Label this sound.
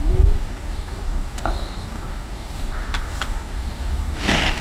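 sack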